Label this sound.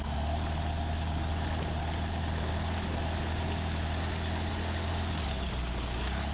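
aircraft engine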